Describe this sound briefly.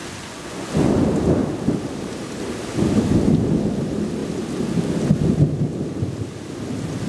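Heavy rain falling steadily in a thunderstorm.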